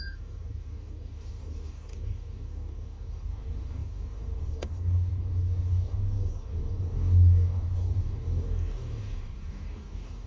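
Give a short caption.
A Toyota Yaris engine, heard from inside the cabin, running with its freshly replaced drive belt tensioner, a low rumble that swells several times as the car is put in reverse and moved. Sharp clicks from the gear selector and a few short beeps come through it.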